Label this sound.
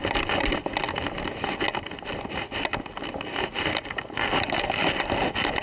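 footsteps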